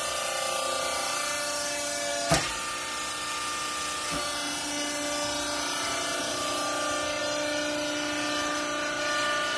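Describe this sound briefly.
Vertical hydraulic baler's power unit, its electric motor and hydraulic pump, running with a steady hum while the ram presses a bale of used clothes.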